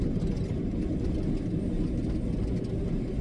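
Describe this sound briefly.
Semi truck's diesel engine and road noise heard inside the cab while cruising at highway speed: a steady low drone.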